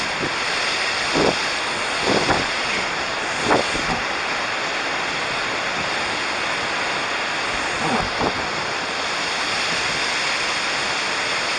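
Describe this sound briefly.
Steady rush of a waterfall.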